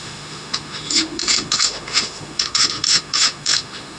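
Threaded metal end cap of a cordless beard trimmer being unscrewed by hand in short twists, the threads giving a quick run of about ten faint scrapes.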